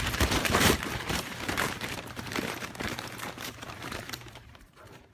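Patterned gift-wrapping paper being torn and crumpled as a present is unwrapped: a dense run of crinkling and ripping, loudest in the first second, thinning out and dying away near the end.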